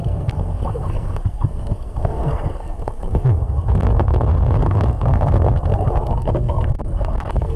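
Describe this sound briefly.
Steady low underwater rumble from a GoPro camera held underwater, with water swirling around the housing and many short crackles and clicks from bubbles and water movement.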